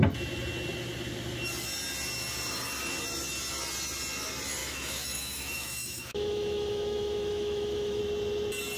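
SawStop table saw running and cutting through a small board, a steady whir of motor and blade with the cut noise rising and falling. A sharp knock comes just after the start, and the sound changes abruptly about one and a half and six seconds in.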